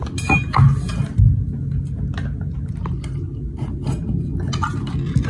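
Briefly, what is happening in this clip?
Someone drinking from an insulated water bottle through its spout lid: soft swallowing and mouth sounds with a few sharp clicks from handling the lid and bottle.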